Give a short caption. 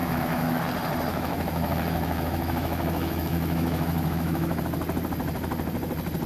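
Bell 206-type turbine helicopter landing and sitting on the pad, its two-bladed rotor beating steadily over a high turbine whine.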